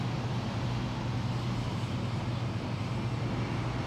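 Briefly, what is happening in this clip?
Airbus A320neo jet engines running at a steady low hum as the airliner taxis onto its stand.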